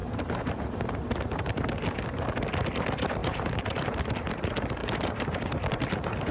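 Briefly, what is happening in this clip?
Gatortail 40+ hp outboard mud motor running steadily at top-end speed, pushing the boat at a constant 27 mph. Heavy wind noise on the microphone lies over it, with constant crackling buffets.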